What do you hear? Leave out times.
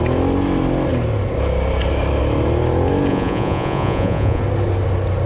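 Suzuki V-Strom 650's V-twin engine running under way on a dirt road, its pitch rising and falling a little.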